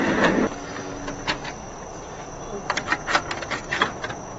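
A cassette tape handled and loaded into a dual-well stereo cassette deck: a brief rustle, then a scatter of small, sharp plastic clicks as the cassette goes into the well and the door and buttons are worked. The loudest click comes near the end.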